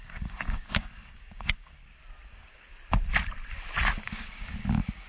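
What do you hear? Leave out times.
Fast, shallow river water rushing and splashing around an inner tube going through small rapids, with irregular loud splashes and knocks as water hits right at the camera.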